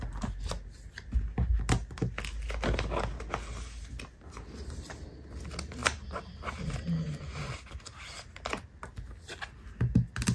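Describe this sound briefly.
Clear plastic binder pocket sleeves crinkling and rustling as photocards are slid in and pages are handled, with many small irregular clicks and scrapes of card against plastic.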